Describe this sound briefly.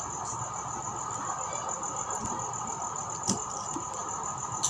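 Steady chirring of crickets in the background, with scattered soft taps and clicks from hand embroidery: the needle and thread working through taut silk fabric.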